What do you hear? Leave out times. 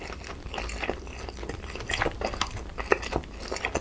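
Close-miked chewing and biting of sauced boneless grilled chicken and pickled radish cubes, with many short, irregular wet clicks from the mouth.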